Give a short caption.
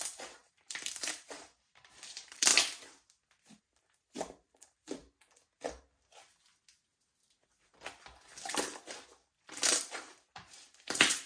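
Slime being handled and mixed by hand, giving short crackling, squishing noises in irregular bursts with pauses between them.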